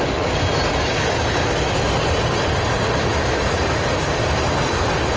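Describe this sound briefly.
Freight train passing close by: tank cars and gondolas roll past with wheel clatter and high wheel squeal.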